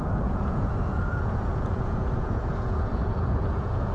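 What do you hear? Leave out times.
Steady wind rush and road noise on an action camera's microphone while riding an e-bike along asphalt at speed, a constant low rumble with no breaks.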